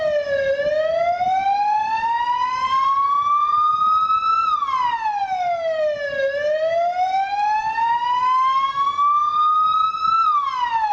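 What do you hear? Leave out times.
Vehicle siren wailing in slow cycles.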